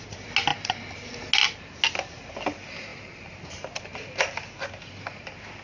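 Plastic parts of a handheld vacuum cleaner, its dust cup and cone filter, being handled and taken apart: scattered clicks and knocks, the loudest about one and a half seconds in.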